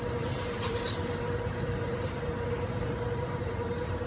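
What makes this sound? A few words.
machine hum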